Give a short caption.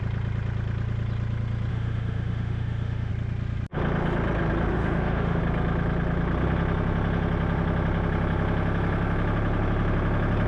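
Kubota L2501 tractor's three-cylinder diesel engine running steadily while the front loader works.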